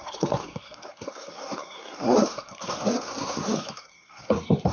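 Handling noise from unpacking a tripod: cardboard box flaps and sides scraping, plastic wrapping rustling, and scattered light taps and knocks as the wrapped tripod is slid out of its box. A few sharper knocks come near the end.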